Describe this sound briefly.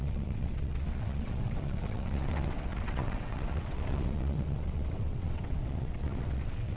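Wind buffeting the microphone of a mountain biker's onboard camera at race speed on a rough downhill, a steady low rumble.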